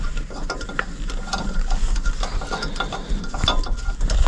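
Irregular light metallic clicks and ticks as nuts and bolts are fitted by hand on the steel frame of a Woodland Mills HM126 sawmill.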